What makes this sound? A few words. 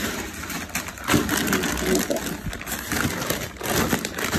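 rustling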